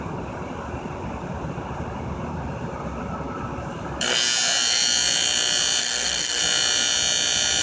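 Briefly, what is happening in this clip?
Steady background noise.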